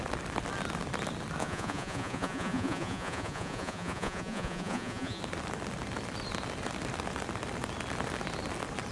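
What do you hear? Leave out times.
Steady rain falling, with drops pattering sharply on a hard surface.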